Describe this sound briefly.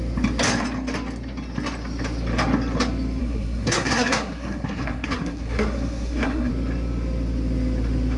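Hitachi Zaxis 110 excavator working, heard from the operator's cab: a steady diesel engine and hydraulic drone, with frequent clunks and knocks as the bucket digs into wet earth.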